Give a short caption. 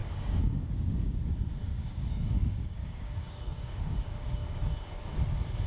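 Jet aircraft noise at an airport: a heavy low rumble that rises and falls unevenly, with faint steady whines above it.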